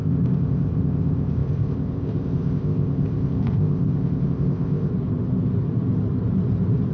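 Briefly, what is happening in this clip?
Car cruising at speed on an expressway: steady low road and tyre rumble.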